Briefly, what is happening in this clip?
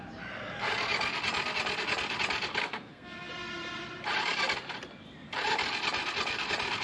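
Motor scooter riding through a flooded, muddy road, its wheels churning and spraying the brown water.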